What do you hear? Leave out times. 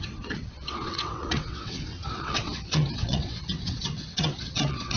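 Small screwdriver and fingers working screws and plastic clips inside a VW Golf door mirror housing: light, irregular clicks and scrapes.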